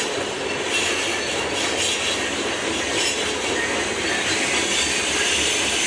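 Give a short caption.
Loaded open-top coal cars of a long freight train rolling past: steel wheels running on the rail in a continuous heavy rumble and rattle. A thin high-pitched wheel squeal comes and goes.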